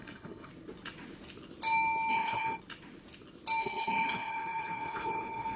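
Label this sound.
service bell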